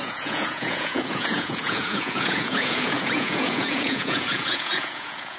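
Electric RC monster truck running hard in sand: drivetrain and gear noise with many short uneven knocks and rattles from the tyres and chassis.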